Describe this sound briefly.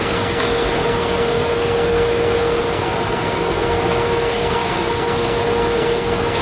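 Industrial belt sander running with a steady hum and noise as reclaimed wood flooring boards feed across its abrasive belt. A few sharp knocks come at irregular intervals.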